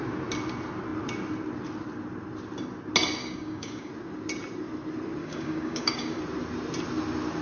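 Salad being tossed in a glass bowl: serving utensils clink against the glass in scattered strikes, the loudest a little under three and a half seconds in, over a low steady hum.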